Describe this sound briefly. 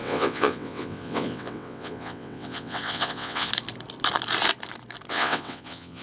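A sealed trading-card box and its foil card packs being opened by hand: irregular crinkling, crackling and tearing of wrapper, cardboard and foil.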